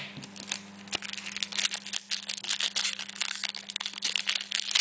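Foil trading-card pack wrapper crinkling with dense, irregular crackles as it is handled and torn open by hand.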